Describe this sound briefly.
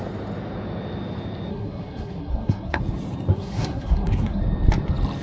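Rods, reel and a landing net being handled in an aluminium boat, with scattered clicks and knocks over a steady low hum.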